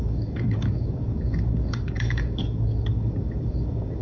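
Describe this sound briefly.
Small plastic clicks and taps of a GoPro camera and its mounting parts being handled and fitted together.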